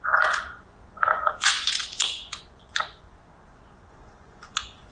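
Pomegranate being torn and crushed by hand: a series of short crunching, crackling bursts. There is one burst early, a dense cluster between about one and two and a half seconds in, another at about three seconds, and a few sharp clicks near the end.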